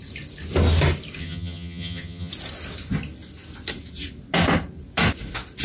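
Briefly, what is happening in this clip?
Kitchen handling noises: a few sharp knocks and clatters as loaf pans and utensils are moved and set down.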